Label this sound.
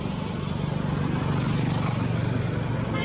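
engine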